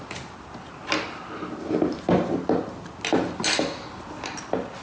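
Plastic pry tools clicking and tapping against an iPod Classic's metal case and a wooden tabletop while the case is being pried open: a quick string of about eight sharp clicks and knocks.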